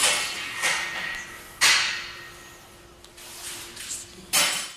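Gym sounds during a set of barbell back squats: several sudden, sharp, hissing bursts, each fading quickly, the loudest about two seconds in.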